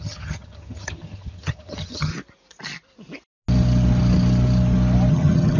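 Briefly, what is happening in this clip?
Two pugs tussling, with short, irregular grunts and growls.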